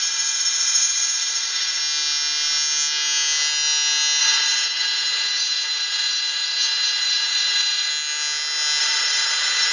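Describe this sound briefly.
TIG welding arc buzzing steadily while a crack in an aluminium Volkswagen 1.9 diesel cylinder head is welded up with doubled filler wire. It is an even, high buzz with hiss.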